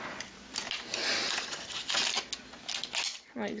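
Small clicks and scrapes of an RC truck's electric motor being pushed up and down in its slotted mount against the gears, with a sharp click about a second in and a few more clicks later.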